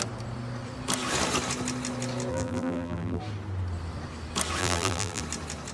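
An engine running steadily, with two louder, noisier surges, about a second in and again near five seconds.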